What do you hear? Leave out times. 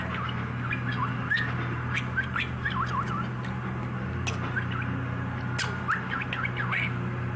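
Male budgerigar chattering: quick runs of short chirps and warbles with brief pauses, and a few sharp clicks among them. A steady low hum runs underneath.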